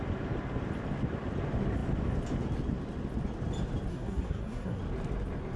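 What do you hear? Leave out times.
4x4 vehicle's engine running.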